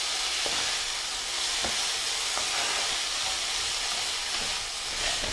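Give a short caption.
Green beans, carrots and tomato sizzling steadily as they are stir-fried in a nonstick frying pan, the slotted spatula scraping and tapping the pan now and then.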